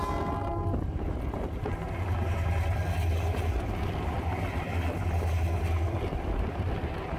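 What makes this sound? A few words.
train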